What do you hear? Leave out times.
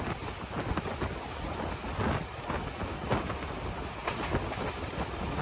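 A train running past with a dense rush of noise and many knocks from the wheels on the rails.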